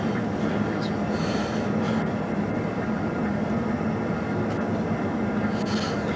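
Steady hum of an idling vehicle, with faint voices now and then.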